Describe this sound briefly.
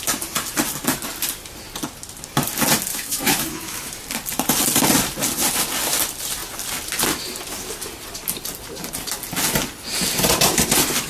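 Packing tape being ripped and peeled off a large cardboard box, the cardboard tearing and crackling in irregular sharp bursts as the flaps are pulled open.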